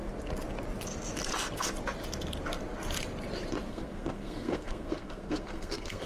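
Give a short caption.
Close-miked eating of soy-sauce-marinated raw prawns: wet chewing and sucking, with the crackle of prawn shells being pulled apart by hand.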